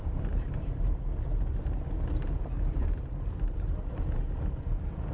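Minibus driving along a rough dirt road, heard from inside the cabin: a steady low rumble of engine and tyres with small rattles.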